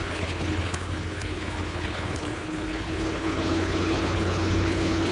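Claas Jaguar 970 forage harvester chopping maize through its Orbis 750 header, together with the Case IH tractor pulling the silage trailer alongside: a steady mix of engine drone and chopping noise that grows a little louder about two-thirds of the way through.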